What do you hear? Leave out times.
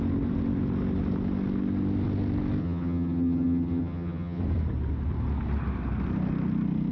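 Onboard sound of a racing kart's Briggs & Stratton LO206 single-cylinder four-stroke engine at full race pace.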